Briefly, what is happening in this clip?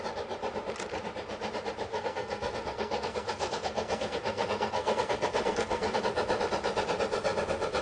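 Somerset & Dorset 7F 2-8-0 steam locomotive No. 53809 working a passenger train, its exhaust beating in a fast, steady rhythm. It grows louder as the engine approaches.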